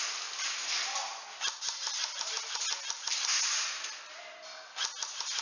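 Airsoft guns firing in rapid bursts: a dense run of sharp, high-pitched clicks, loudest at the start and again about three and a half seconds in.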